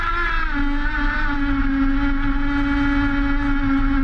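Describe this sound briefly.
Traxxas T-Maxx 3.3 nitro RC truck's small two-stroke glow engine, heard close up from a camera on the truck. It idles.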